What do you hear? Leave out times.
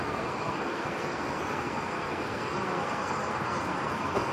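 Jet airliner engine noise.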